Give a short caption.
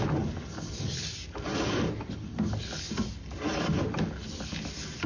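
Irregular rubbing and scraping of a sewer inspection camera's push cable as it is pulled back out of the line, with a few light knocks.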